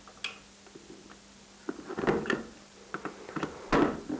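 Scattered light knocks and clicks over a steady low hum, with the loudest knocks about two and three and a half seconds in.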